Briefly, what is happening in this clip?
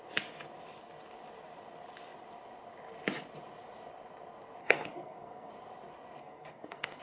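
Green painter's tape being picked at and peeled off a painted wooden dresser corner by hand.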